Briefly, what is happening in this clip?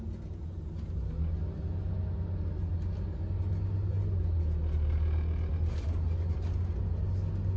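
Cabin noise aboard a Scania OmniCity N230UD double-decker bus on the move: a steady low diesel engine and drivetrain drone with road noise.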